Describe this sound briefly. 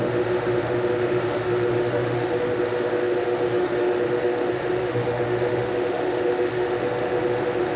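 Steady background hum of room noise: a few constant low tones over an even hiss, with no distinct events.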